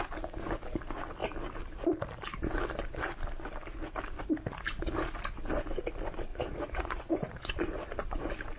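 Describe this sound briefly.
Close-miked biting and chewing of zucchini.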